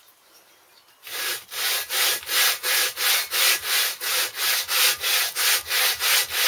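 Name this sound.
sanding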